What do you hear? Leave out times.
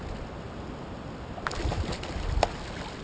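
River current running steadily, with a few short splashes and knocks from a hooked steelhead thrashing at the surface.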